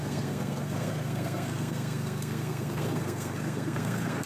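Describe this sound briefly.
Can-Am Commander side-by-side's engine running steadily.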